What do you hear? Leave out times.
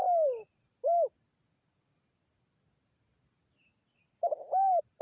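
Spotted dove (tekukur) calling.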